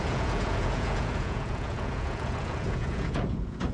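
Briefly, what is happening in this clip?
Krone Vario Pack 1800 round baler and its tractor running steadily, picking up and pressing hay into a bale.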